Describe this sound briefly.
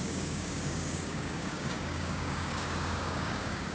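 Steady street traffic noise with the low electrical hum of a standing KAMAZ 6282 electric bus.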